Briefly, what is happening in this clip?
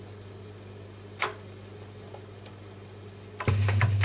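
Garrard automatic record changer in a 1963 Kriesler stereogram cycling.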